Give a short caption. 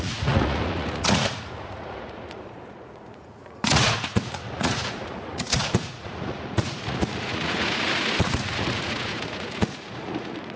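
Professional display fireworks: aerial shells going off in a string of sharp booms and reports, several in quick clusters. Hissing and crackling from the bursts fill the gaps between them.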